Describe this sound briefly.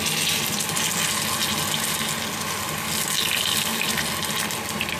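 Battered banana fritters frying in shallow oil in a pan.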